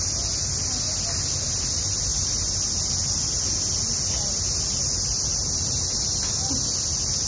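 Steady chorus of summer cicadas, a dense high sizzle that never lets up, over a low murmur of distant visitors' voices.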